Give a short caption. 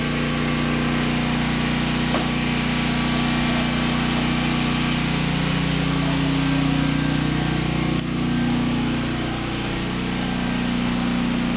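Portable generator engine running with a steady drone.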